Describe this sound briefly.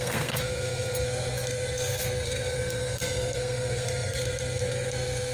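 Small sharp clicks and rustles of a hand wire cutter snipping and trimming thin hookup wire.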